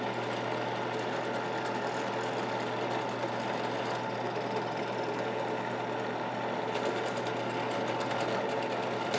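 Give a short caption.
Benchtop drill press running steadily, its motor humming, as the bit drills a 1/4-inch hole through a small strip of wood on a backup block.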